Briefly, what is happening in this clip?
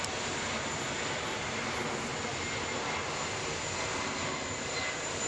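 Airbus A380's jet engines running at low power on the apron: a steady rushing noise with a faint, thin high whine held throughout.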